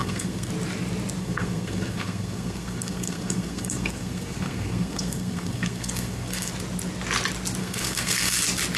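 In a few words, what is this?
straw wrapper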